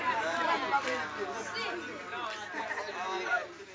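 A group of children's voices chattering and calling out over one another, fading away toward the end.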